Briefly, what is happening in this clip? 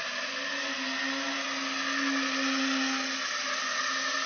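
Electric drive motors of a small wall-climbing robot running as it drives its wheels up a steel sheet.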